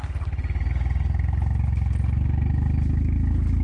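Mitsubishi Lancer Evolution X's freshly rebuilt 2.0-litre turbocharged four-cylinder running steadily at idle, heard at the exhaust; it grows a little louder about half a second in, then holds.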